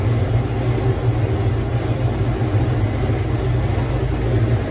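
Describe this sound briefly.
Steady rumble of a gas stove burner flame under an enamel kettle, with caustic soda solution boiling inside it.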